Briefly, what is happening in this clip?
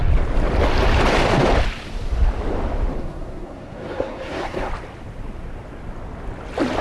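Baltic Sea surf washing onto a beach.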